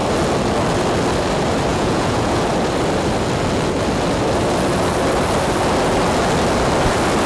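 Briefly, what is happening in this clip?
Steady rush of airflow and propeller noise picked up by a camera mounted on an E-flite Sukhoi electric RC airplane in flight, an even noise that holds level throughout.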